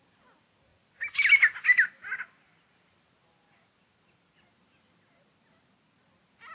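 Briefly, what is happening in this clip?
Grey francolin calling.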